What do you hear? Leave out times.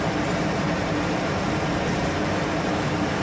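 Water poured from a jug into a large aluminium pot of sliced raw mango, a steady splashing.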